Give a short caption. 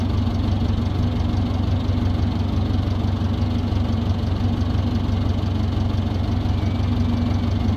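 Heavy diesel engine idling steadily.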